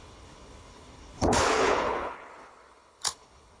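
A single gunshot about one and a half seconds in, echoing away over about a second. Two faint clicks follow near the end.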